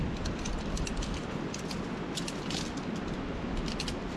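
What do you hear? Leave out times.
Shock-corded tent pole sections clattering and clicking together as they are unfolded and joined.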